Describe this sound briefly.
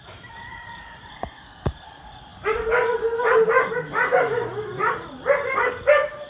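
Dogs barking on and off.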